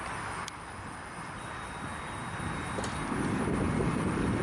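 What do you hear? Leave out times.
McDonnell Douglas MD-80 airliner's tail-mounted Pratt & Whitney JT8D jet engines during the landing rollout.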